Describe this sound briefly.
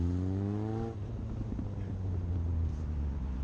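Motorcycle engine running as the bike filters through slow traffic.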